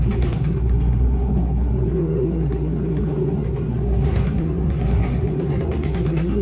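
City transit bus running, heard from inside the passenger cabin: a steady low engine rumble, with a steady whine that comes in about one and a half seconds in.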